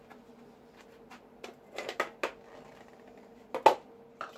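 Objects being picked up and set down on a steel welding bench: a string of short clicks and knocks, a cluster about two seconds in and the loudest near the end, over a faint steady hum.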